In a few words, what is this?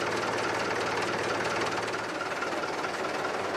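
tractor engine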